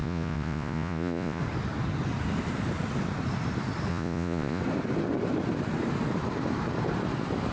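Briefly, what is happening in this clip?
Steady road traffic noise, a continuous low rumble of vehicles running past.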